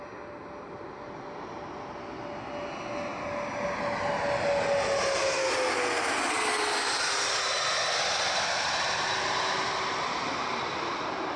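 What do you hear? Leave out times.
Landing aircraft passing low overhead on approach.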